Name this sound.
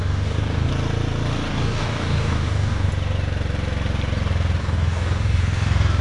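UTV engine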